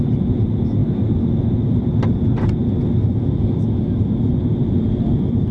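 Steady cabin noise of a jet airliner on its approach: the engines and airflow make a loud, even rumble with a thin steady high whine over it. Two faint clicks a little over one and a half seconds in.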